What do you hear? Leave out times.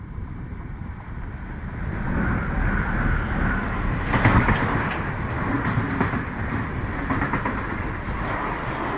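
Renfe class 253 electric locomotive hauling a container freight train past.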